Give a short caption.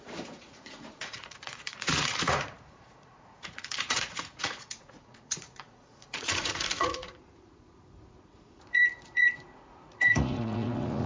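Kitchen handling noises at a refrigerator.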